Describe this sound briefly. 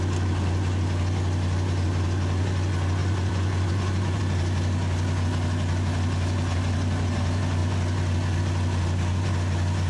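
A 1979 Chrysler 300's 360 small-block V8 idling right after a cold start, having sat unstarted for about three months.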